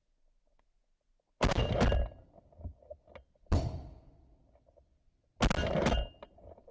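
A volley of shotgun shots from duck hunters firing at ducks in flight. There are about six blasts over some five seconds, some coming close together in pairs, each with a ringing tail.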